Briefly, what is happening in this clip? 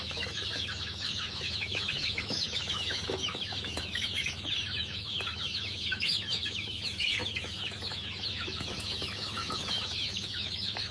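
A flock of young chickens peeping as they feed: a dense, continuous chorus of many overlapping high chirps, with a few brief sharp knocks.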